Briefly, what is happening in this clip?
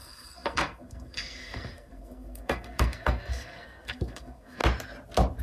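Wooden-mounted rubber stamps knocking as they are tapped on an ink pad and pressed onto kraft paper on a table.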